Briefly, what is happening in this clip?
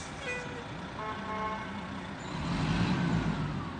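Fire engine siren giving short whoops.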